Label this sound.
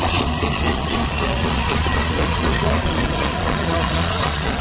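steam locomotive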